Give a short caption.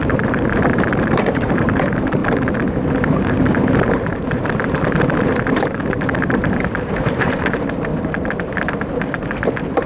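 Mountain bike ridden fast over a leaf-covered dirt trail: wind rushing over the action camera's microphone, tyres rolling over leaves and dirt, and the bike rattling with many sharp clicks over bumps.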